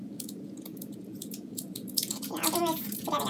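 Small plastic clicks and scrapes of a tight plastic bottle cap being worked by hand as someone tries to pop it off, growing into a louder stretch of handling noise about two seconds in.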